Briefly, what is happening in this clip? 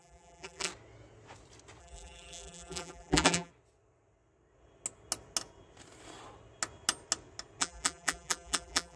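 Quick light hammer taps on a steel spiral screw extractor, each one ringing metallically, as it is driven into a drilled-out broken bolt in an engine's cylinder head.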